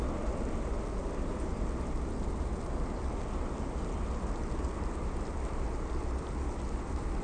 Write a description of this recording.
microphones close to busy anthill (Formica rufa), evening rush hour, traffic noise from nearby Berliner Autobahnring A10, helicopter. A strange mixture. (Tascam DR-100 MKIII, DPA4060)